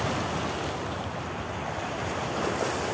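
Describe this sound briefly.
Sea waves washing at the shoreline, with wind rumbling on the microphone.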